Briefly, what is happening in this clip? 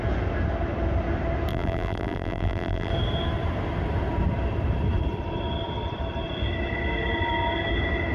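Canadian Pacific freight train led by GE diesel locomotives rumbling steadily across the valley.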